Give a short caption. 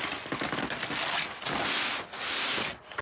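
Camping gear being handled: a fabric storage bag rustling and scraping.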